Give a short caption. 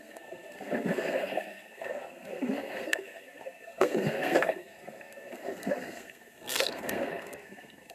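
Seawater gurgling and sloshing as heard through an action camera just under the surface.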